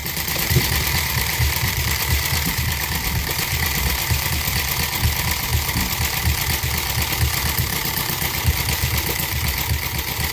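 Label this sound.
model engine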